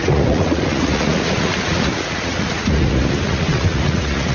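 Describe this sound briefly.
Steady rain with rolling thunder.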